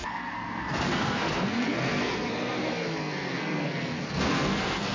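Car engines revving and accelerating, their pitch rising and falling, then about four and a half seconds in a sudden loud crash as a truck flips over.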